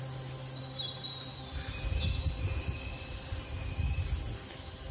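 Steady high-pitched insect chorus. From about two seconds in, an irregular low rumble joins it.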